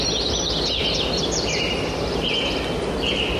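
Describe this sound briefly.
Birdsong over a steady outdoor background hiss.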